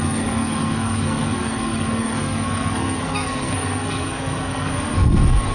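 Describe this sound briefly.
Steady hum of running building mechanical equipment, such as ventilation machinery, holding several steady tones.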